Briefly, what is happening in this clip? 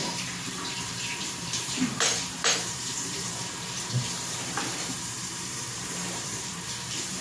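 Water running steadily from a bathroom sink tap.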